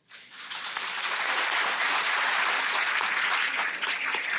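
Audience applauding: the clapping starts about a third of a second in, swells over the next two seconds and holds steady.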